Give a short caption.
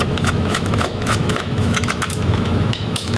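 Small screwdriver clicking and ticking against metal as it backs out the screws of a MacBook Pro's hard drive bracket, with hands handling the bracket and aluminium case, over a steady low hum.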